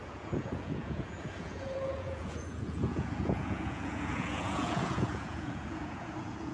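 Road traffic noise heard from a moving scooter: a steady rumble of engines and tyres, with a vehicle passing close about four seconds in.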